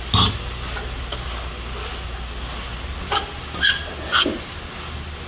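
Sliced peppers, okra and carrots sizzling in a nonstick sauté pan, with about five short knocks of a fork against the pan as they are stirred.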